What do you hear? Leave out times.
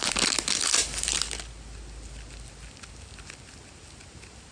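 Small zip-lock plastic bags of soft clay being handled, crinkled and pulled open, in irregular bursts of crackling plastic rustle.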